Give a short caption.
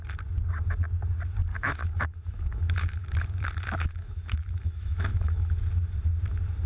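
Wind buffeting the microphone of an action camera on a planing windsurfer, a steady low rumble, with water rushing and spray splashing off the board.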